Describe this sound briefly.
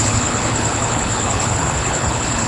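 Cricket trilling steadily at a high pitch, over a low steady hum.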